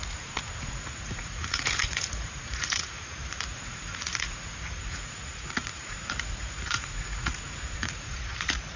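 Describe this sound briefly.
A cat crunching and chewing on a cooked chicken wing: sharp, crisp crunches in irregular clusters with quieter stretches between.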